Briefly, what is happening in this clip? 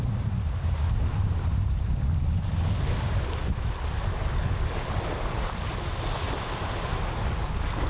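Small waves breaking and washing up a sandy beach.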